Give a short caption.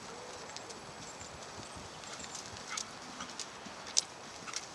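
Horse cantering on an arena surface: its hoofbeats come through as scattered, irregular faint clicks over a soft background hiss.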